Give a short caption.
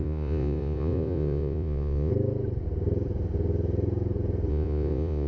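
Polaris RZR side-by-side's parallel-twin engine running hard, its pitch climbing and falling back several times as the throttle is worked.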